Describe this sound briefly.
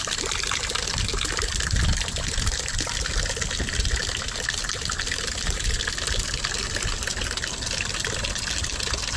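Small garden fountain splashing steadily into a lily pond, with irregular low rumbles on the microphone.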